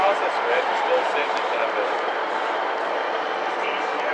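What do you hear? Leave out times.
Background voices of people talking at a distance over steady outdoor noise.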